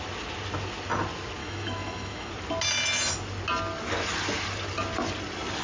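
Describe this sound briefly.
Chicken sizzling as it fries in a large aluminium pot, stirred with a wooden spoon through the powdered spices.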